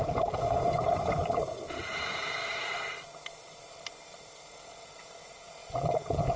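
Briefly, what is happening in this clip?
Scuba diver breathing through a regulator underwater.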